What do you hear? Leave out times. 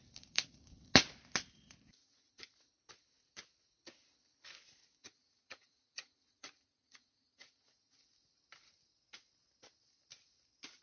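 Dense crackling and tearing noise made of many sharp clicks over a low rumble.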